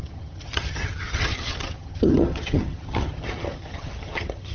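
Cardboard vinyl LP jacket handled and turned over: dry rustling and sliding, a thump about two seconds in as it is set down on a wooden tabletop, then more sliding and light knocks of cardboard on wood.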